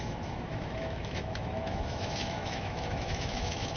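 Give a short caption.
Sanding on a car's door panel.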